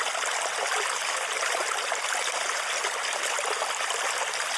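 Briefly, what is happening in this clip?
Steady, unchanging sound of flowing, trickling stream water.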